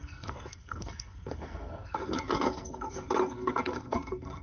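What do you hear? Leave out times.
Clinking and knocking of dishes and cooking utensils.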